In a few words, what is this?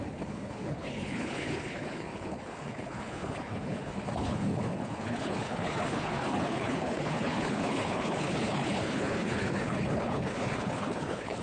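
ocean waves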